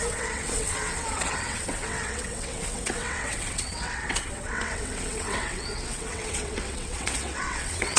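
Crows cawing over and over in the background. Twice, about halfway and near the end, a sharp snap sounds as a hyacinth bean pod is picked off the vine.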